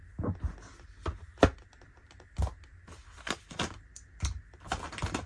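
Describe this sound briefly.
Irregular clicks, taps and clacks of metal makeup cases handled close to the microphone: a gold lipstick tube and compacts are picked up, turned over and set down.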